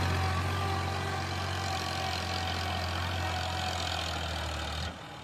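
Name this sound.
tractor engine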